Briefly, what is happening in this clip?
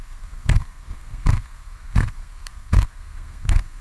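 ASMR ear-pick sounds on a binaural dummy-head mic.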